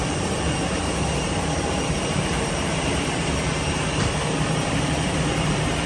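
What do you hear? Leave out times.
A jet airliner running at the stand: a steady, unbroken noise with a low hum and faint high whining tones.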